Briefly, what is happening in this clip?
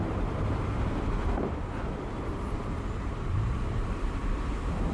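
Fireworks display.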